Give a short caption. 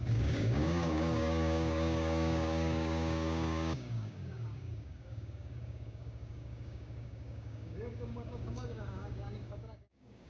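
TVS Raider 125's single-cylinder four-stroke engine idling.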